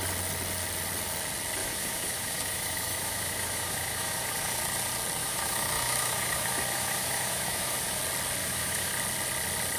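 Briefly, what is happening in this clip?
Brass Hero's engine (aeolipile) spinning fast under steam, its jets hissing steadily with a continuous whirring rattle from the rotor on its pivot, heated by a methylated-spirit burner.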